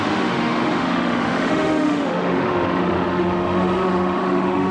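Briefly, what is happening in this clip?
Two drag-racing cars at wide-open throttle making a quarter-mile pass, engine pitch climbing and dropping several times through the gears. The sound grows duller as the cars pull away down the strip.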